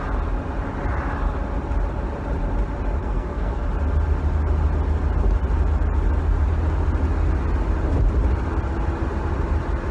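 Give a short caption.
Cabin sound of a 1966 Dodge Dart GT under way: its 225 slant six engine running with a steady low rumble of road and wind noise, and a few brief knocks from the road.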